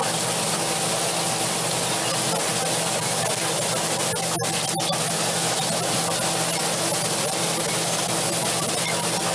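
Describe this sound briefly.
Tractor engine running steadily as it pulls a peanut digger-inverter through the field, a low hum under a strong, even hiss from the machine working the soil and vines.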